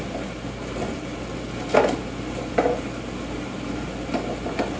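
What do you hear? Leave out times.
Steady low electrical hum of a small kitchen, with a few scattered light knocks and clicks.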